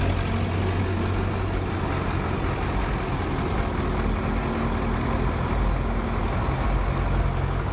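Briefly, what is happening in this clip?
A lifted 1990s Ford crew-cab pickup's engine running as the truck rolls slowly past.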